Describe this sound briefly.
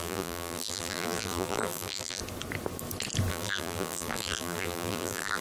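ASMR mouth sounds made right at a microphone: a fast, irregular run of wet clicks, pops and smacks from lips and tongue.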